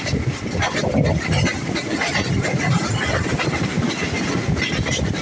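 Passenger train running at speed, heard from the side of a coach: a steady rumble with irregular clatter of the wheels on the track.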